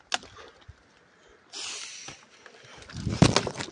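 Someone pushing on foot through dense forest undergrowth: a single sharp crack early on, a brief rustling hiss about halfway, then a quick run of twig cracks and footstep thumps near the end.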